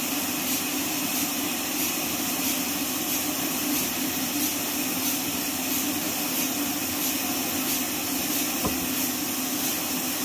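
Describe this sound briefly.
Horizontal band sawmill running steadily while a neem log rides on its carriage, a constant mechanical drone with a high hiss.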